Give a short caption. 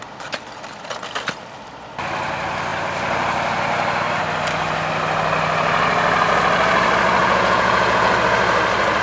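A heavy diesel truck towing a container semi-trailer drives past over snow-covered ice.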